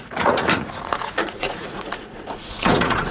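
A Ram pickup's tailgate being unlatched and lowered: a couple of clicks and knocks, then a louder clunk with a short ringing tail about two and a half seconds in as it comes down.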